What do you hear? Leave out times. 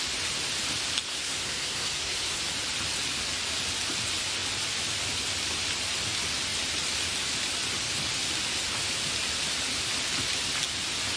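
Hard rain falling steadily: an even, unbroken hiss with the odd louder single drop.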